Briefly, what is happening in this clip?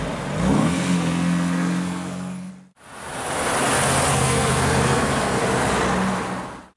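A run of 1960s sports cars passing one at a time through a bend, among them a Ford Cobra, an MGB and an Austin-Healey 3000 MkIII. Each engine is heard running under way as it approaches. The sound cuts off sharply between one car and the next, and one engine rises in pitch as it accelerates.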